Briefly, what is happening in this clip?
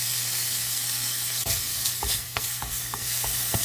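Pork pieces sizzling in hot oil in a stainless steel pan as a spatula stirs them, with repeated scraping clicks against the pan.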